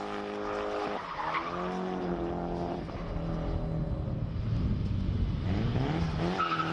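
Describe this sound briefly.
Drift car engine held high at steady revs for stretches, dropping and climbing again between them, over continuous tyre skidding and squeal.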